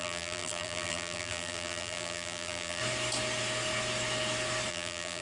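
Steady electrical hum and hiss with a faint steady whine, and three faint clicks of a computer mouse.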